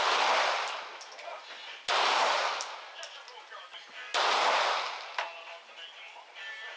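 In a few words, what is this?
pistol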